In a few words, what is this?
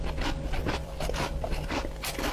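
ice eating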